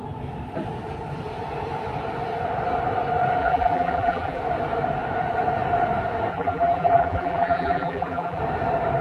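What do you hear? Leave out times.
Dubai Metro train running, heard from inside the carriage.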